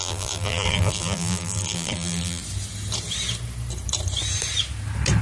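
Scattered small plastic clicks and taps as a car's old window-switch button is handled and snapped back together, over a low steady hum.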